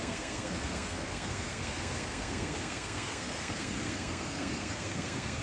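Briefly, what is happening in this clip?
Heavy rain pouring down on a waterlogged street, an even, steady hiss.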